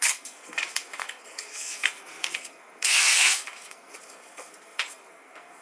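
A freshly sharpened Zwilling kitchen knife slicing through a glossy catalogue page, the usual paper test of a sharp edge. Short crisp cutting strokes and paper rustling come first, then one longer, louder slicing hiss about three seconds in, and a light click near the end.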